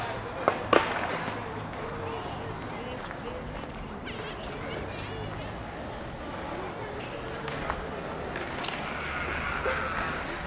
Stadspark, Antwerpen, België - Soundwalk in Stadspark Antwerpen
Soundwalk through Stadspark in Antwerp. I started my walk close to a skatepark and stayed there for a few minutes. Then I walked through the playground to the lake where they were feeding ducks and other birds. At the end I walked to the street. Only a 300m walk with different sound worlds. Also remarkable is a lot of languages: From "Plat Antwaarps" to Yiddish. It was recorded with an XY H4 stereo microphone. I used my scarf as wind protection